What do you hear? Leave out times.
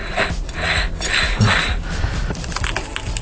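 Steel screw-on multi-speed freewheel being threaded onto a direct-drive hub motor and tightened with hand tools: scattered metallic clicks and rattles from the sprocket cluster and tools, with a few sharp knocks.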